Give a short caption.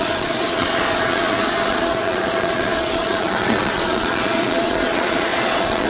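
Shark Apex upright vacuum cleaner running over bare concrete, its motor holding a steady whine.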